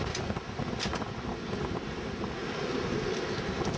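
Chevrolet Monte Carlo SS V8 running fast and steady on a Holley 600 carburetor that the owner says sticks wide open, with wind on the microphone. Two sharp clicks come within the first second.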